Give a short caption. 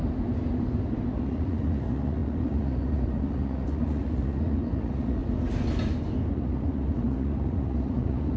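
Steady rumble and low hum of a suburban electric train, heard from inside the carriage.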